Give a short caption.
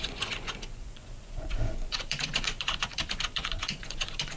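Typing on a computer keyboard: fast, uneven keystroke clicks with a few brief pauses, as a label and a sentence are typed in.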